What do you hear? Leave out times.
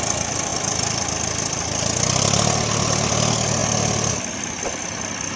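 Tractor diesel engines of a Mahindra Arjun 555 and a New Holland 3600-2 working to free the Mahindra from deep paddy mud.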